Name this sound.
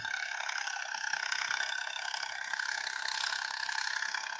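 tractor engine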